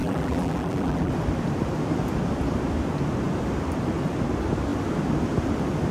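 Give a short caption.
Ocean surf and wind.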